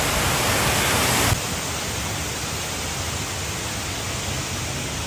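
Steady rushing of a waterfall, an even wash of water noise. A little under one and a half seconds in it drops abruptly to a somewhat quieter level.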